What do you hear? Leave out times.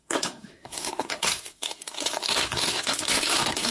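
A cardboard hanger box of baseball cards being torn open by hand: two short rips.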